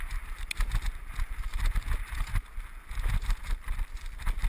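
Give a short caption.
Mountain bike riding a dirt singletrack, heard from a helmet-mounted camera: wind buffeting the microphone and an uneven rumble from the tyres and bike over the rough trail. A few sharp clacks as the bike jolts over bumps.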